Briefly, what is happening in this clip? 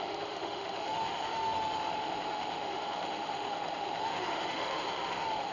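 Electric sewing machine running a straight stitch down a folded fabric strap.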